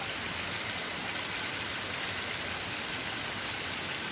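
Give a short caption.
Water of a small waterfall running and splashing down a rock face, a steady hiss.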